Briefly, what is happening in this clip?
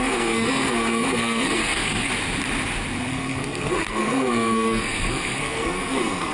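Racing jet ski engine, heard from on board, revving up and falling off again and again through the turns, over a steady hiss of water spray and wind. A few sharp knocks cut in along the way.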